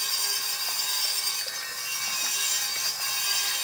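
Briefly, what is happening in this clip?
Night-time insect chorus in a rice field: many high-pitched trills layered into one steady, unbroken din.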